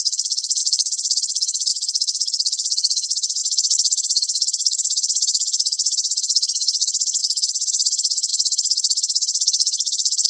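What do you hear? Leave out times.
Belalang raja (king grasshopper) stridulating: a loud, high-pitched, unbroken buzzing trill, very fast and dense, holding steady throughout.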